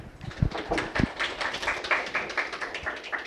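Light applause from a small audience, many quick irregular claps thinning out and fading near the end, with a couple of low thumps about half a second in.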